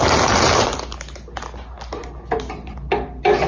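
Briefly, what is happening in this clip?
Plastic bread bag crinkling and rustling in long bursts as slices are taken out.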